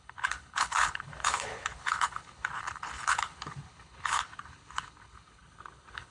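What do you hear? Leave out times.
Rubik's brand 3x3 cube being turned by hand.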